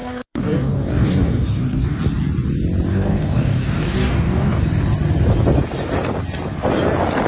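Dirt bike engines revving: a short burst of rising revs that cuts off abruptly just under half a second in, then another dirt bike engine running hard with its pitch rising and falling.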